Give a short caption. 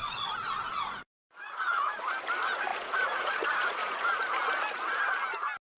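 A flock of gulls and greylag geese calling.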